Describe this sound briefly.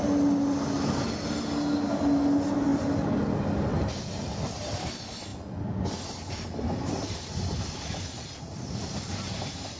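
TGV high-speed train cars rolling past at low speed: a steady rumble of wheels on rail.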